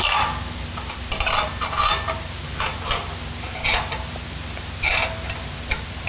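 Metal push rods clinking and tapping as they are handled and slid into the push-rod tubes of an engine cylinder head. A sharp knock comes about a third of half a second in, then a scattered string of lighter metallic clicks.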